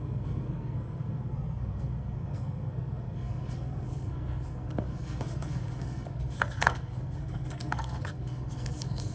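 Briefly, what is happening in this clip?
Light clicks and clinks as small toiletry boxes and bottles are handled and set down on a clear acrylic tray beside a glass, several of them ringing briefly.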